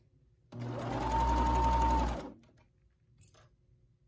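Juki MO-1000 serger stitching a short stretch of seam in stretch fabric: the motor whine rises to speed just under a second in, runs steady for about a second and a half, then winds down and stops.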